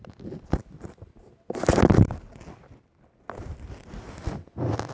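Handling noise: irregular scraping and rustling bursts from something rubbing right against a covered microphone. The loudest burst comes about two seconds in.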